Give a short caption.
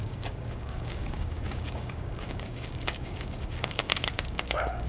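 Clear plastic packaging crinkling and crackling as a new car horn is handled and unwrapped by hand.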